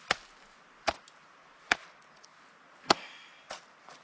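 A pair of homemade moccasins being whacked to knock the dirt off them: five sharp, separate knocks, the first three less than a second apart, the fourth the loudest.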